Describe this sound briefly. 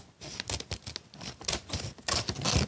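A crinkly plastic snack bag being handled and pulled at to tear it open.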